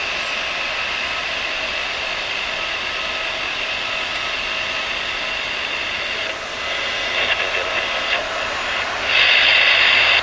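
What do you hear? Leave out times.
Steady high turbine whine from an Airbus A320 during pushback.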